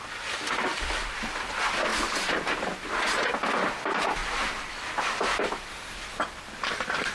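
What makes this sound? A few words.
rustling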